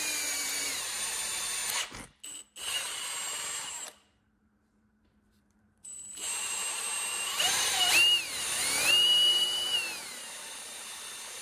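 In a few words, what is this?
cordless drill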